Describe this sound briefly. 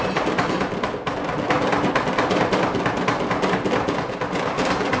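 A wooden tray of metal chocolate molds shaken hard on a granite counter.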